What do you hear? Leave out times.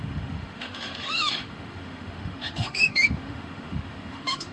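Caged green parakeets calling.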